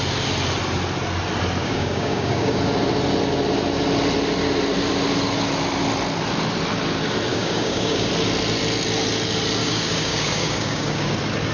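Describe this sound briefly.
Vintage farm tractor engines, among them a red Massey Ferguson, running steadily as a procession of tractors drives past one after another; the sound swells several times as each one passes close.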